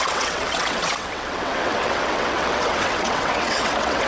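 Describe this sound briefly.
Sea water splashing and sloshing close by as a snorkeler kicks away through it, with many small splashes.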